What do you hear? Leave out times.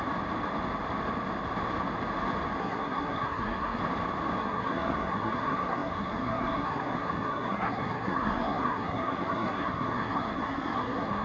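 Aprilia SR 150 scooter's single-cylinder engine droning steadily at cruising speed, mixed with wind and road noise.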